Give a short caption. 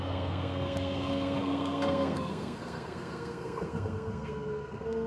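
Terex SKL873 wheel loader's diesel engine running as the machine pushes snow and drives past, getting louder as it comes near.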